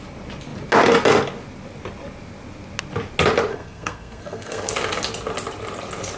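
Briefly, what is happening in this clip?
A flat metal scraper scraping loosened rust off a rusty steel hammer head in a tub of liquid, with two sharp knocks early on.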